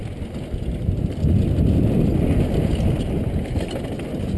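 Mountain bike descending fast on a dry, loose dirt trail, heard from a helmet camera: a continuous low rumble of wind on the microphone mixed with the crunch of tyres on dirt and the rattle of the bike over bumps, swelling about one and a half seconds in.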